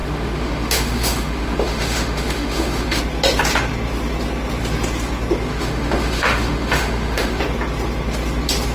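Wooden spoon stirring flour into cake batter in a stainless steel mixing bowl, with short clinks and knocks against the bowl every second or so over a steady low hum.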